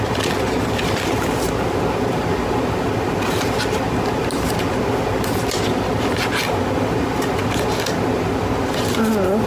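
A small paper card envelope being opened and unfolded by hand: scattered light crinkles and clicks of stiff paper, one sharper snap about five and a half seconds in, over a steady low background hum.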